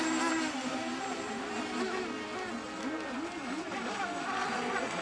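Several small electric radio-controlled model racing boats running together, their motors whining, the pitches rising and falling as the boats race and turn.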